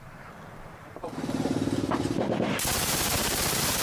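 World War II-era MG42 machine gun firing. Rapid shots start about a second in and run together into one continuous burst, loudest in the last second or so.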